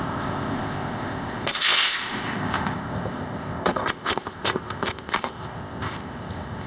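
A single gunshot at a squirrel, one sharp crack about one and a half seconds in with a short ringing tail. It is followed a couple of seconds later by a quick run of six or seven smaller sharp clicks.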